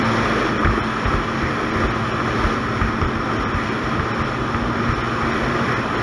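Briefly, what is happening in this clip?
Ski-Doo Expedition 900 ACE snowmobile's Rotax three-cylinder four-stroke engine running at a steady cruise, with wind buffeting the microphone.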